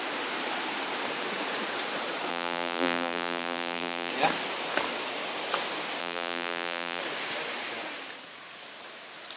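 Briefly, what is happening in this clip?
A waterfall's white water rushing over rocks.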